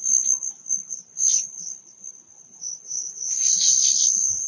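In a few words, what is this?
insects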